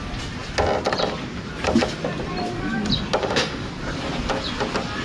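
A few sharp knocks and clicks, about four in all and spread unevenly, over a faint outdoor background.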